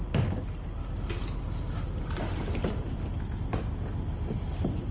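Steady wind rumble on the microphone, with a few short knocks and scrapes scattered through it.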